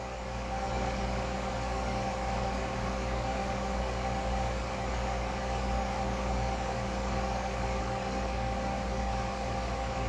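The 5-inch muffin fan on a thermoelectric generator's heat sink running steadily, with a few constant tones over an airflow hiss. The fan is powered by the generator itself. It gets slightly louder about half a second in.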